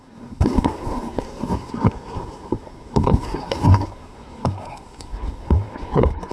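Footsteps on frozen, frost-covered ground, an uneven series of sharp steps and knocks.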